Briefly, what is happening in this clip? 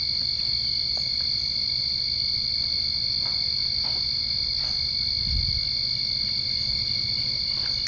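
Steady night chorus of crickets and frogs: several unbroken high-pitched tones.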